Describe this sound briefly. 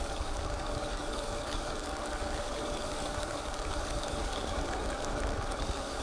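Electric bike ridden at about 22 mph on a wet street: wind rumbling on the microphone and tyre noise on the wet pavement, with a faint steady motor hum.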